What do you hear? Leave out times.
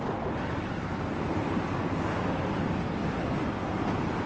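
Double-stack container freight cars rolling slowly past: a steady rumble with wheels clicking over the rail joints.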